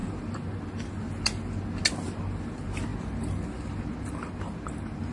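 A person chewing a mouthful of fried noodles with the mouth closed, over a steady low hum, with a few sharp clicks, the clearest about one and one and a half seconds in.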